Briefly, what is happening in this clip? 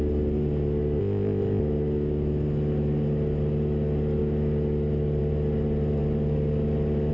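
Cessna 172R's four-cylinder Lycoming engine and propeller running at takeoff power through the takeoff roll and climb-out, heard from inside the cockpit as a steady, loud engine hum.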